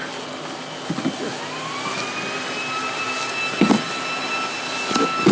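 A machine's high whine that rises in pitch for about a second and then holds one steady note, with a few sharp thumps, the loudest about three and a half and five seconds in.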